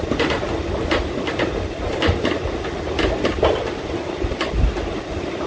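A series of light, irregular metallic clicks as the rear axle is raised on its new 4-link suspension to check travel; the axle is coming up into the frame cross member.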